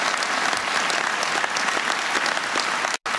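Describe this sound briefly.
A large audience applauding steadily, a dense patter of many hands clapping.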